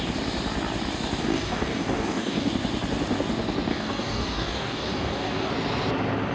Sound effects > Vehicles
1. I merged many helicopter sounds in a stereo soundfile. 2. I cloned the soundfile 2 times creating a left channel only and a right channel only channel. 3. I mixed the 3 soundfiles but I sliced them in different points and shuffled them. 4. I boosted a small high frequency range and an even smaller bass 55 Hz close by range. 5. I used a brickwall limiter.